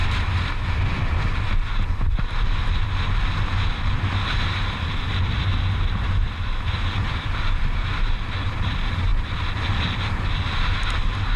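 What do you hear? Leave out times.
Wind buffeting the GoPro's microphone as a mountain bike rides fast down a dirt trail, a steady rushing with heavy low rumble, mixed with the tyres rolling over loose dirt.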